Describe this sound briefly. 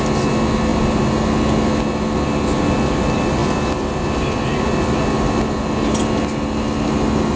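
Steady cabin drone of an Airbus A320 in climb, heard from a window seat beside its CFM56 turbofan engine: engine noise and airflow.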